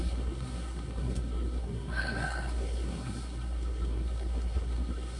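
A sailboat's inboard engine droning steadily while under way, a deep rumble with a steady hum above it. A woman's voice is heard briefly about two seconds in.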